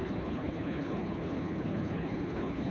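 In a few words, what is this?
subway train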